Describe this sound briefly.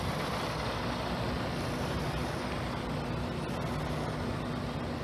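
Heavy diesel truck engine idling steadily: a constant rumble with a low, even hum.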